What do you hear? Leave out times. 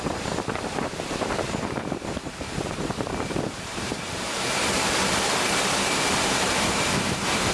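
Conveyor line running with shrink-wrapped bottle packs on its rollers and chain.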